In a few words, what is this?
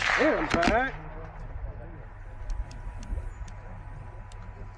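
rifle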